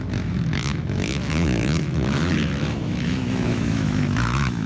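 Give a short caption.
Several racing ATV engines revving, their pitch rising and falling over and over as the quads accelerate and shift around a dirt motocross track.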